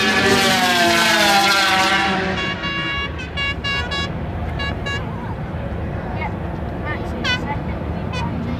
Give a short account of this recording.
500 cc motorcycle race ... part two ... Starkeys ... Donington Park ... the race and associated noise ... Sony ECM 959 one point stereo mic to Sony Minidisk ...